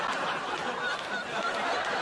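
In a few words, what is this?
audience laughter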